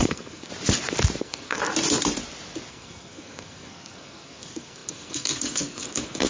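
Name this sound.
crow pecking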